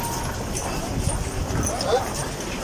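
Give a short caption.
Footsteps knocking irregularly on a footbridge, with scattered voices of passers-by and a few short calls rising in pitch.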